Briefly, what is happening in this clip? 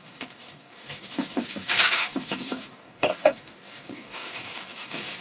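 Clinks and knocks of small metal plane parts being handled on a tray.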